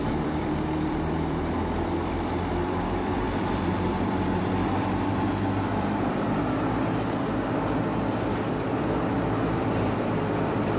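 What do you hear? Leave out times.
Tractor-driven Al-Shehbaz wheat thresher running steadily while wheat stalks are fed into it. It is a loud, continuous machine drone of the tractor engine and threshing drum, with its pitch drifting slightly.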